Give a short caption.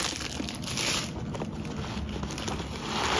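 Clear plastic wrapping and the white stuffing inside a new bucket bag crinkling and rustling as hands pull them out.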